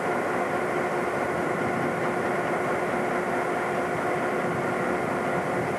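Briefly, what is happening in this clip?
Diesel locomotive engines running steadily: a constant mechanical rumble with several held humming tones that barely change.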